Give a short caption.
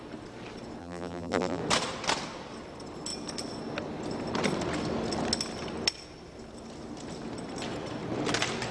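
Drill team working their rifles in an armed drill routine: sharp slaps and cracks of hands and rifles, with rifle butts and boots striking pavement. About a dozen irregular strikes, some coming in quick pairs or threes.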